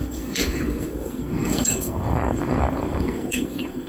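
A metal fork clinking against a ceramic dinner plate while picking through food, a few light clicks spaced about a second apart.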